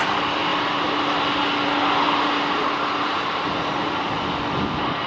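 Jet engines of an Airbus A321neo, Pratt & Whitney geared turbofans, running on the runway: a steady, loud rushing noise with a steady low hum underneath.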